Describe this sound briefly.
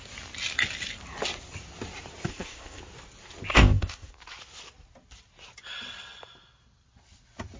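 Handling and rustling noise.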